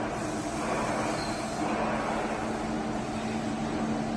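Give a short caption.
Vertical machining center running.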